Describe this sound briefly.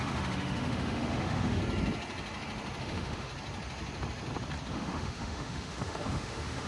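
Diesel engine of a Freightliner M2 truck idling steadily.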